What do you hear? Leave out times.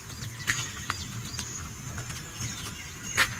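Outdoor nursery ambience: a steady, pulsing high-pitched insect call with scattered short bird chirps. A few sharp clicks are heard.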